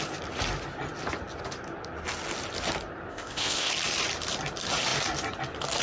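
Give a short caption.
Clear plastic garment packaging crinkling and rustling in irregular spells as a folded velvet suit is taken out and unfolded by hand.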